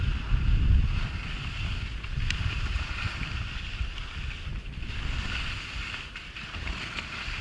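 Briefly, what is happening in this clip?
Skis hissing and scraping over hard snow during a downhill run, with wind buffeting the microphone in uneven gusts.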